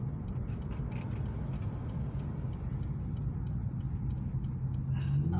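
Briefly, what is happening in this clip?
Car engine and road noise heard from inside the cabin while driving: a steady low hum.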